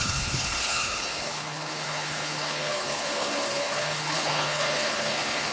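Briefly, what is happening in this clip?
Two-stroke chainsaw running and cutting through a timber beam, its engine note sinking as it is let off.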